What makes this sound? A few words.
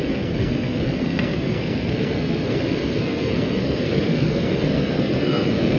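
stream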